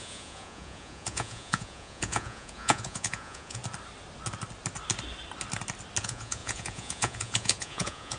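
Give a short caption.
Rapid, irregular flurries of sharp clicks.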